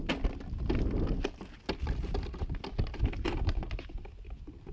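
Irregular knocks and crackles of a plastic bottle being knocked about on dirt, over a heavy low rumble of movement and wind on the microphone.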